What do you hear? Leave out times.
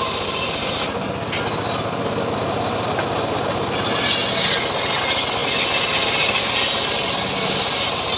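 Homemade bench circular saw ripping a mahogany plank lengthwise.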